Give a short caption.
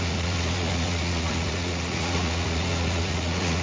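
Tractor engine and corn grinder running steadily while grinding ear corn: a loud, unbroken machine drone with a strong low hum.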